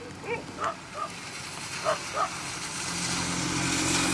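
A dog barks in short, sharp barks several times over the first two and a half seconds. Then a motor vehicle's engine hum grows louder from about three seconds in.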